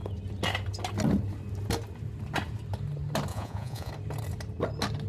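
Stunt scooter clattering against the kerb and road: a string of sharp metallic clicks and knocks, roughly one every half second to second.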